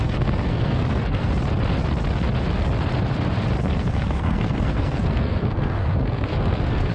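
Steady, loud wind rushing over the microphone of a camera riding on a Yamaha Super Ténéré 1200 motorcycle under way, with the bike's running and road noise mixed underneath.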